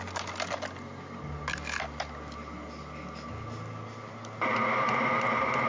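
A run of sharp clicks and taps as a plastic seedling tray is handled. Then, a little past halfway, a Chinese diesel heater starts running steadily, its blower giving a steady whine with faint regular ticks. The heater is working again after being broken.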